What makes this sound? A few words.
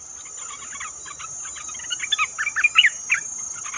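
bulbul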